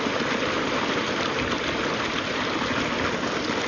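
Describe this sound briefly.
Steady rush of water flowing in a narrow irrigation channel.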